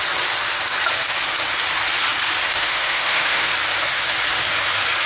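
Diced onions and freshly added raw minced meat frying in oil in a pan: a steady sizzle, with a couple of faint clicks.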